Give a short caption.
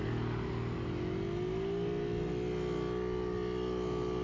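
A 50cc moped engine under way, heard from the rider's seat.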